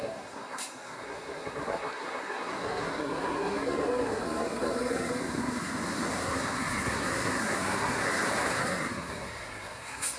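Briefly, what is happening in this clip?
Classic heavy diesel truck engine running hard as the truck drives along the track, its pitch shifting as it pulls.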